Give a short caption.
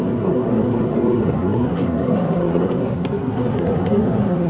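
Daewoo Solar 130 excavator's diesel engine and hydraulics running steadily as the boom and bucket work, heard from inside the cab.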